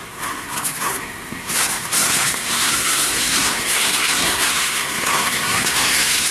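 Irregular rustling and scratching of a chinchilla's fur against clothing as the animal, held on its back, is handled and shifts about. It starts about one and a half seconds in, after a quiet start.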